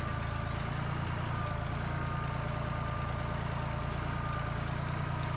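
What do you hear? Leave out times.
Deutz 5206 tractor's air-cooled three-cylinder diesel running steadily as heard from the open cab.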